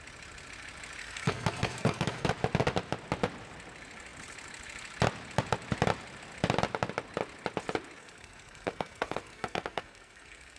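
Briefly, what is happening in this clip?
Aerial fireworks display: shell bursts going off with bangs and dense rapid crackling that comes in waves.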